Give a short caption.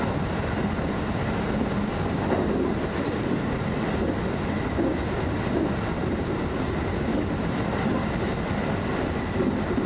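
JR electric train running steadily, heard from inside the front car: a constant rumble of wheels on rail with a thin steady whine over it and a few faint clicks of wheels over rail joints.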